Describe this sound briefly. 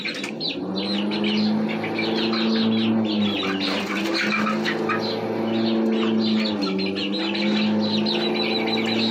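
Young chickens chirping and peeping over and over as they settle on the roost.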